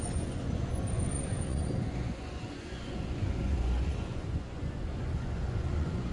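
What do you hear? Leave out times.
Steady low rumble of street traffic.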